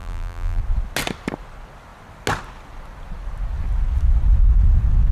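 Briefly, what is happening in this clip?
An axe splitting firewood on a chopping block.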